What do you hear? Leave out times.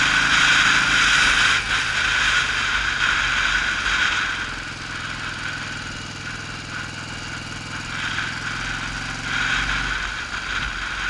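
1982 Yamaha Virago 920's V-twin engine running under way.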